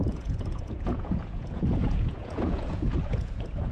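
Wind buffeting the microphone aboard a fishing boat, with water noise around the hull, rising and falling in irregular gusts.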